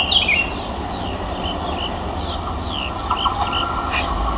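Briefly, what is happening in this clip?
Harsh cawing bird calls in short repeated series.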